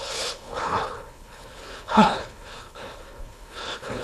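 A man breathing hard in sharp gasps, four breaths, the loudest about two seconds in with a short voiced catch: the breathing of someone dizzy and distressed.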